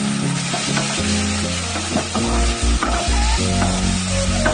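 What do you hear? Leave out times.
Sliced onions and ginger-garlic paste sizzling in hot oil in a nonstick kadhai, stirred steadily with a spatula that scrapes and taps the pan. Underneath, low sustained notes change in steps.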